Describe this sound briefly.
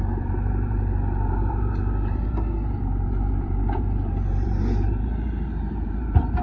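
Diesel engines of a JCB 3DX backhoe loader at work and a Mahindra Yuvo tractor standing by, a steady low running sound. A few brief knocks.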